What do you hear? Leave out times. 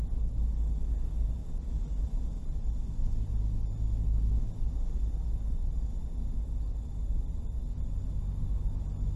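Car driving.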